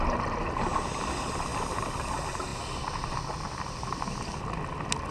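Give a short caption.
Scuba divers' regulator breathing heard underwater.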